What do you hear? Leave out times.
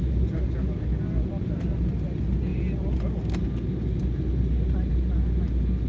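Steady low rumble of an airliner cabin in flight, the jet engines and airflow heard from a window seat.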